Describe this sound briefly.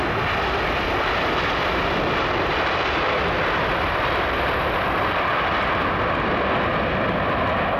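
Boeing 787-9's GE GEnx-1B jet engines during touchdown and landing rollout.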